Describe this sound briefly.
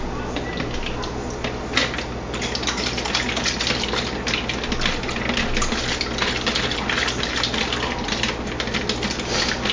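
Developer sloshing and rattling inside a plastic film developing tank as it is inverted over and over by hand during agitation.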